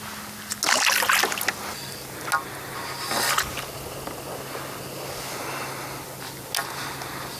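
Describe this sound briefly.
Water lapping quietly against a kayak hull.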